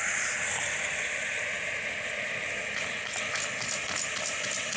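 A hand-held stone pounding on a leaf laid over a plastic bag on a concrete floor, crushing something: sharp knocks at about four a second, starting about three seconds in. Under it is a steady sizzling hiss of frying in the pan.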